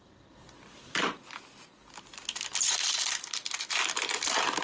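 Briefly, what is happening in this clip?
Trading cards being handled and flipped through: a run of light clicks and papery rustles.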